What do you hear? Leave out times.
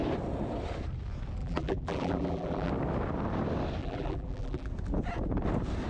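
Snowboard sliding and carving down groomed snow: a continuous scraping hiss of the board's base and edges on the snow, under wind buffeting the action camera's microphone, with a few sharp knocks.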